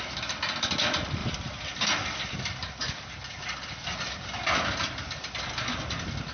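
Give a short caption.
An engine running steadily while a bale elevator carries a hay bale up to a truck bed, with a few sharp knocks from the lift.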